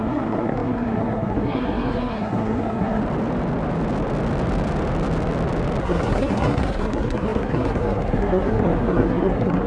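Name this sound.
rocket engine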